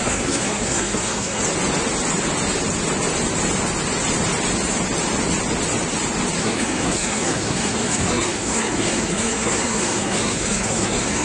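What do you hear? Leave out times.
Rapier weaving loom running: a loud, steady, dense mechanical clatter that blurs into a continuous din.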